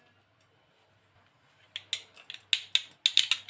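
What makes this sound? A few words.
spoon and pot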